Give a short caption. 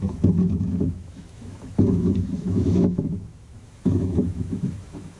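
Low, muffled knocks and rumbles in four uneven bursts: a landing net holding a pike being handled against a kayak's hull.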